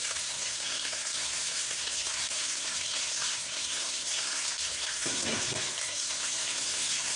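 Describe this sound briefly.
Raw chicken pieces sizzling in hot oil in a wok with shallots and garlic, being sautéed until half-cooked: a steady fine crackle.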